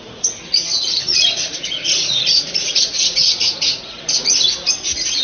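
Many caged live birds chirping together in a dense, unbroken twitter of quick high calls.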